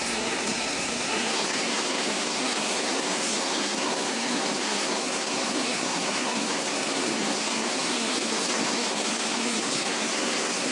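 Heavy rain falling steadily, a dense even hiss that cuts off abruptly just before the end.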